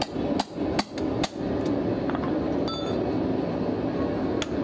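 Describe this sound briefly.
Hammer striking a steel chisel driven into the seam between the lid and plastic case of a lead-acid battery, cutting the case open. The sharp strikes come in irregular runs with short pauses between them.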